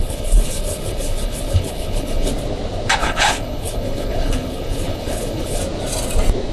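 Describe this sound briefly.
Dry scraping and rasping of metal utensils handling crisp Thai pancake (kanom buang) shells: a run of short scrapes.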